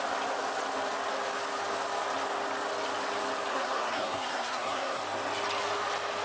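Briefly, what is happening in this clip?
Rotary 30-nozzle bottle washing machine running, its water jets spraying into inverted bottles as a steady hiss over a steady low hum.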